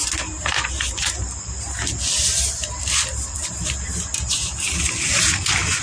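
Pages of a glossy paper catalogue being handled and turned: scattered soft rustles and light taps, over a faint steady low hum.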